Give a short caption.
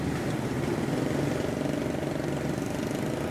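Harbour tug's diesel engine running with a steady deep rumble as the tug works with its bow pressed against a container ship's hull.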